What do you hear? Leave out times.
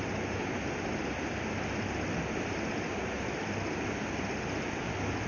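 Steady rushing noise of shallow river water running over stones.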